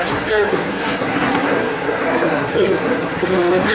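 Many voices talking over one another: crowd chatter with players and a coach speaking close by, no single voice clear. A short sharp knock sounds just before the end.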